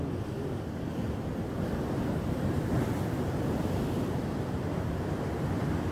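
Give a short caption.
Rough sea surf breaking and washing over shoreline rocks.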